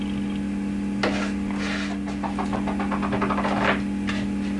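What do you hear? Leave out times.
Masking tape pulled off the roll in short crackly strips, a few times, with light clicks of handling.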